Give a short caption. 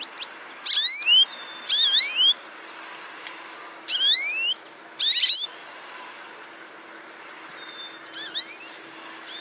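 Songbirds calling and singing.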